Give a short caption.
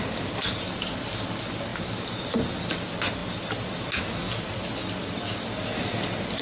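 Baseball trading cards being flipped through by hand, each card slid off the stack with a light click: about a dozen irregular clicks over a faint steady hum.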